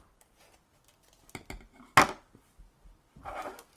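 Small hand scissors snipping through thin card stock, a few short snips with the loudest about two seconds in, then a brief rustle of the card near the end.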